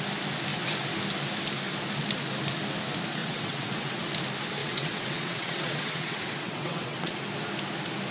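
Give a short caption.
Heavy rain pouring down in a steady hiss, with scattered sharper drop hits.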